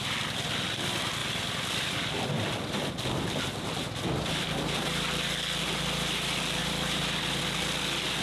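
A hose nozzle spraying a hard stream of water that hisses and spatters onto a small kids' Jeep, steady throughout. A few knocks sound around the middle, and a low steady hum comes in underneath a little after that.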